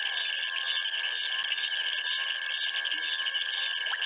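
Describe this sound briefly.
Dense night chorus of insects: several layers of high, rapid trilling and a steady high-pitched tone, continuous and unchanging.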